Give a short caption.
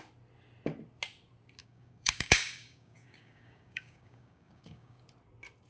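Peak Design Travel Tripod carbon fibre leg being refitted by hand: a series of sharp plastic-and-metal clicks and snaps as the leg cam is closed and the shroud snapped back on.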